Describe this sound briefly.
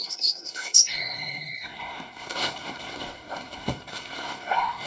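Gift wrapping paper rustling as a present is pulled open, with children's high-pitched excited squeals.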